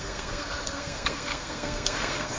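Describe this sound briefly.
Insects buzzing steadily, with scattered small clicks and crackles from hands picking at food on leaves.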